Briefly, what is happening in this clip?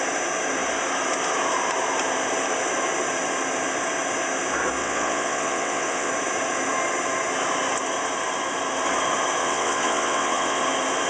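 Miyano ANC-45S CNC lathe running: a steady machine whine with several held tones over a dense mechanical noise.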